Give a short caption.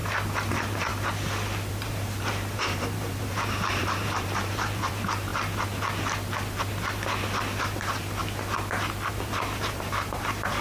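Pet brush strokes through a toy poodle's curly coat.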